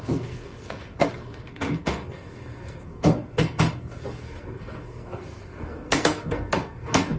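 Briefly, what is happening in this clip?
Handmade wooden drawers sliding in and out of a wooden table's drawer openings, wood rubbing on wood.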